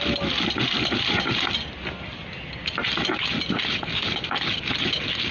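Stone roller working back and forth on a wet sil-batta grinding stone, grinding leaves, garlic and chilli to a paste: quick repeated scraping strokes with stony clinks. The strokes pause briefly about two seconds in, then start again.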